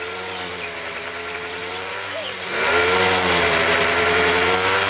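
A chainsaw engine running with a wavering pitch. It is quieter at first, then grows louder from about three seconds in as the saw cuts into a tree trunk.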